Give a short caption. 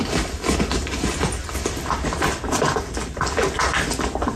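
A hand rummaging inside a canvas bag: irregular soft rustles and small clicks as the items in it shift and knock together.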